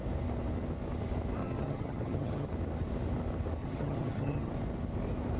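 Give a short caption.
1995 Johnson 200 hp two-stroke V6 outboard running steadily at about 5000 rpm, pushing the boat at around 37 mph, with wind buffeting the microphone and water rushing past the hull.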